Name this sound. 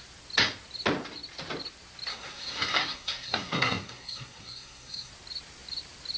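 furniture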